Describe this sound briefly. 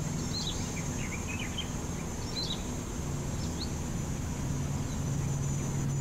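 Birds calling over a steady high insect trill.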